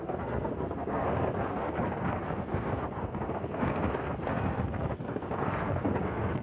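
Wind rushing and buffeting over the microphone of a phone on a moving motorcycle: a loud, steady rushing noise that swells and dips.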